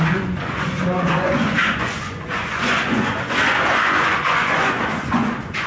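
Steel putty blades scraping wall putty across a plastered wall in repeated short strokes.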